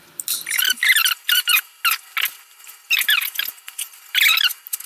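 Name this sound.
floral foam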